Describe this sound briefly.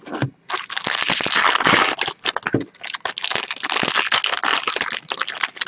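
Foil trading-card pack wrappers being torn open and crinkled by hand: irregular bursts of crackling and crinkling with short pauses between.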